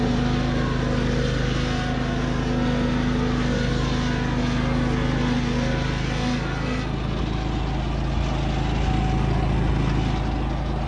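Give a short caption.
Lucas Mill 618 swing-blade sawmill running on its Briggs & Stratton Vanguard 18 hp V-twin engine.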